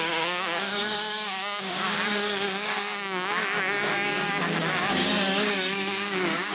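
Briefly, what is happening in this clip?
Motocross bike engines revving hard as the bikes race through the track, the pitch rising and falling again and again with throttle and gear changes, several engines overlapping.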